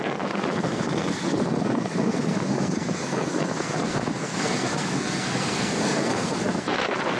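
Wind blowing across the microphone: a steady rushing noise with no let-up.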